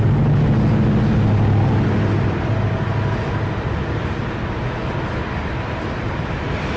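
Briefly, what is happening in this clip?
Long freight train of open-top cars rolling past at a distance.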